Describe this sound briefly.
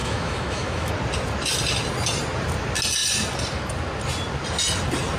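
Footsteps crunching on a gravel path, a few irregular steps over a steady low background rumble.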